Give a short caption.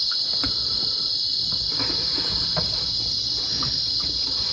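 A steady, high-pitched chorus of insects, like crickets, goes on unbroken. Faint eating sounds of hands and mouths come under it.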